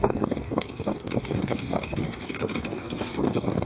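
Wind buffeting the microphone of a camera on a bicycle riding at about 25 km/h: a loud, uneven rumble that comes in gusts.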